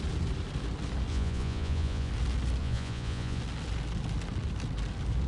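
Heavy rain hitting a car's roof and windshield, heard from inside the moving car as a steady hiss, over a constant low rumble from the engine and tyres on the wet road.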